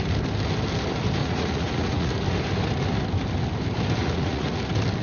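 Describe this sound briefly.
Heavy monsoon rain beating on a car's roof and windshield, heard from inside the cabin as a loud, steady hiss.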